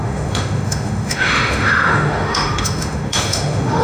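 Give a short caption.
Metal spoon scraping coconut oil out of a tin and clinking and scraping against a ceramic bowl as it is stirred into cornflour.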